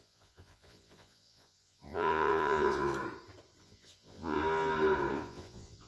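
A heifer in difficult labour mooing twice, two long calls of about a second each, about two seconds apart.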